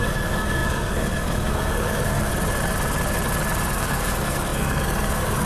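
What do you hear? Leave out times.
Helicopter running steadily, heard from on board: a dense, even rotor and engine drone with a thin steady high whine over it.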